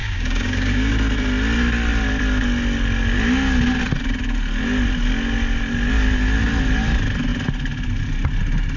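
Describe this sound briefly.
A vehicle engine running under load and revving up and down again and again.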